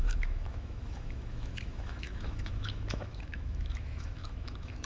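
Chewing a mouthful of tré trộn, a pork salad, with scattered small clicks of the mouth and chopsticks.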